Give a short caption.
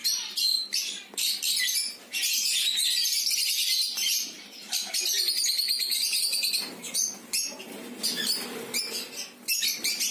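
A flock of peach-faced lovebirds chattering with dense, shrill, rapid chirps, with wings flapping.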